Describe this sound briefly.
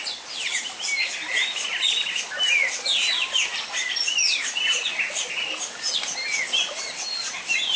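A dense chorus of many birds chirping at once: short, high calls overlapping without a break.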